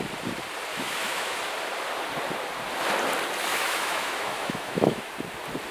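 Small waves washing against a rocky shore, one swelling and breaking over the rocks about three seconds in, with short splashes as the water slaps the stones.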